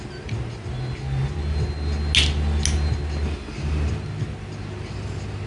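Two sharp plastic clicks about half a second apart, the first the louder, as a small flat screwdriver pries apart the plastic casing of a USB flash drive, over faint handling rumble.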